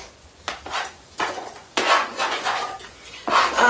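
Chef's knife scraping diced apple off a plastic cutting board, the pieces dropping into a glass pitcher of wine in a few separate bursts. A voice starts near the end.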